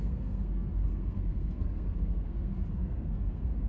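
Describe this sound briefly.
Steady low rumble of a car driving.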